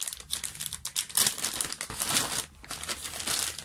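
Clear plastic zip-lock bag crinkling and rustling as hands slide a puzzle out of it, in uneven crackles, loudest about a second in.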